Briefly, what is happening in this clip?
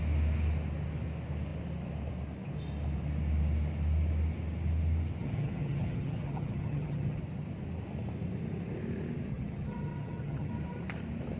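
Road traffic running steadily, a low rumble of passing vehicles.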